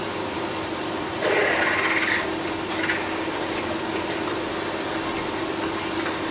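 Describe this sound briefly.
Milling machine spindle running with a steady hum while a twist drill pre-drills a hole in the metal vise body for reaming.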